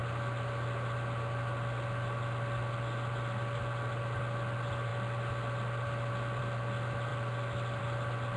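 Steady low electrical hum with a few faint higher steady tones and hiss, unchanging, with no other sounds.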